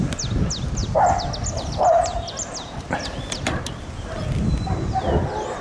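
A dog barks twice, about a second in, over many quick high chirps from small birds. A few light clicks come from a hand pop-rivet tool being squeezed.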